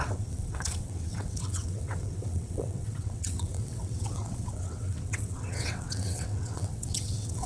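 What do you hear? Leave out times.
Close-up chewing and biting on balado fried eel and rice eaten by hand, with scattered sharp crunches and clicks.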